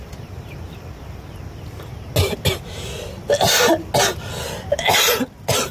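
A person coughing: a run of about seven coughs, some close together in pairs, beginning about two seconds in.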